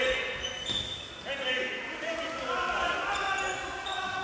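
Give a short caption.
A handball bouncing on a sports hall floor amid indistinct shouts from players and spectators, echoing in the large hall.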